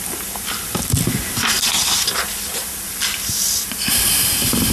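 Handling noise from a handheld microphone and the rustle of paper or book pages: scattered knocks and clicks with one sharp thump about a second in, and a hissy paper rustle near the end.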